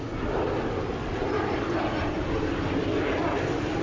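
A steady, low engine drone that slowly grows louder.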